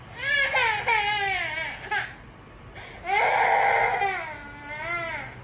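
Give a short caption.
Toddler crying hard: a string of wailing sobs broken by short catches of breath.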